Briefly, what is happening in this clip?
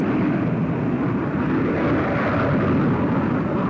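Military aircraft in formation flying overhead.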